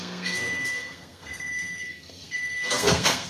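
A microwave oven's running hum cuts off about half a second in and it gives three evenly spaced high beeps, signalling that the heating cycle has finished. Rustling from movement close to the microphone comes near the end.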